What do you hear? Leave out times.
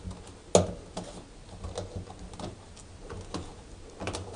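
Hands working a rubber washing machine door seal onto the rim of the cabinet's front opening: scattered irregular clicks and taps as the seal lip is pulled and pressed into place.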